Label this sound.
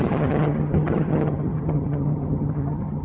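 thunder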